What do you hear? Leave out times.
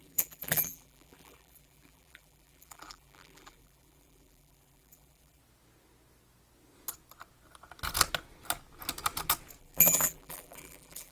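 Metal lock picks and tension wrench clicking and rattling in a Banham lock as it is being picked.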